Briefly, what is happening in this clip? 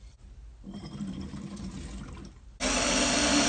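Liquid, petrol from a plastic bottle, pouring into a glass jar.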